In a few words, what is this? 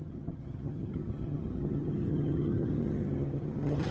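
wind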